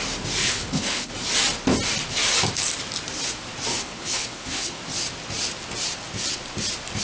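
Flat paintbrush with wet acrylic paint scrubbing back and forth over a textured canvas board: faint, soft swishes, about three strokes a second.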